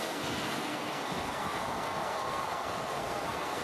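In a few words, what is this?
passenger train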